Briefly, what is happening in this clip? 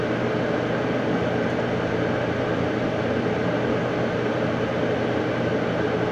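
Steady background hiss with a faint low hum, unchanging throughout: room tone with no other event.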